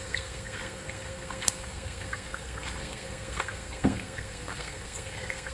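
Corn fritters deep-frying in a pan of hot oil: a faint sizzle with scattered small crackles and pops. A plastic slotted spatula knocks once against the pan about three and a half seconds in.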